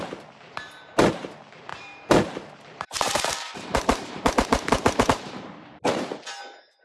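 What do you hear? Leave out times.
Gunfire: single shots and fast strings of shots, with steel targets ringing when hit.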